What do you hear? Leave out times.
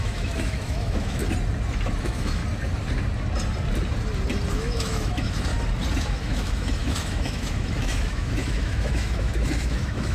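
Passenger train cars rolling past with a steady rumble and wheel clicks over the rail joints.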